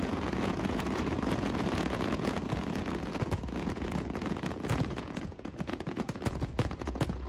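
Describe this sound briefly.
Dense fireworks barrage: many shells bursting at once in a continuous rapid run of cracks and bangs.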